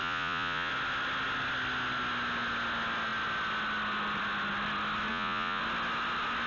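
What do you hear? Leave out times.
Motorcycle engine running at a steady road speed, recorded on board with a constant rush of wind over the microphone. Its pitch rises and falls gently with the throttle.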